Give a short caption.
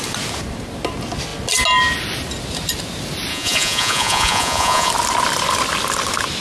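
Handling of camping cookware and a gas stove: scattered light clicks and knocks.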